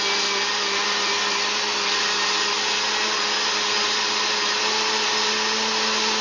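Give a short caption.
Countertop blender motor running steadily, blending gram flour and yogurt into batter.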